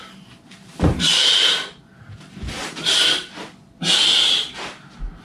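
A man breathing out hard through the nose and mouth on each effort of a solo grappling drill: three sharp, hissing exhales about a second apart, with a low thump or two of bare feet on the carpeted floor.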